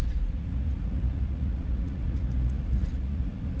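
Steady low rumble of engine and road noise heard inside the cab of a vehicle driving along a paved road.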